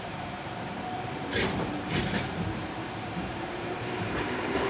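Iyo Railway city tram running slowly on street track, heard from inside the car, with a steady low rumble. About one and a half seconds in its wheels give a sharp clack over the track, followed by two quicker clacks about half a second later.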